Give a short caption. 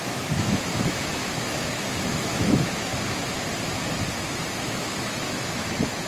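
Steady rushing of a tall waterfall plunging into a pool, with a few low gusts of wind on the microphone.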